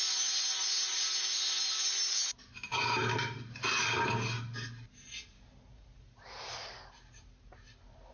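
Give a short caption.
Angle grinder with an abrasive disc grinding the steel base of an oil lamp: a steady hiss over the motor's whine.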